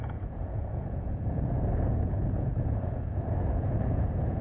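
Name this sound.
wind noise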